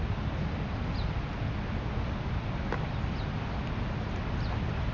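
The steady rushing roar of the Rhine Falls' water pouring over the rocks, with a few short, high chirps on top.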